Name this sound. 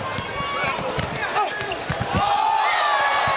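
basketball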